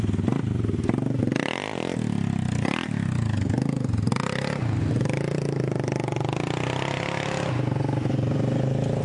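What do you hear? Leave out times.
Honda TRX300EX quad's single-cylinder four-stroke engine being ridden hard on a dirt trail, revving up and down over and over as the rider works the throttle and gears, with a few sharp clacks from the machine.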